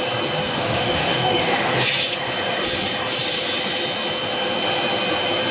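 Vacuum cleaner running steadily with its crevice nozzle sucking loose toner powder off a photocopier drum unit, with a brief high whistle about two and a half seconds in.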